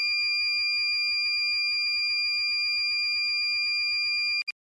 Sound effects > Objects / House appliances
Long high-pitched beep sound made with the buttons of an electric stove. Could be good for clinical death or some technology-related error.